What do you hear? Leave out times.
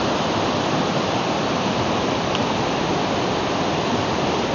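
Steady rushing noise of flowing water, even and unbroken, with a few faint brief clicks scattered through it.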